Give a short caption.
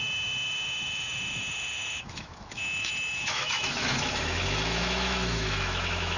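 A steady high warning-buzzer tone from the ignition panel sounds while the diesel's glow plugs preheat.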